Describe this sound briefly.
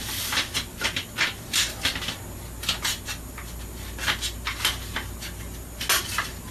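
Scattered sharp clicks and light knocks of handguard halves being pushed and worked onto an airsoft M16 rifle, the bottom pieces not seating easily.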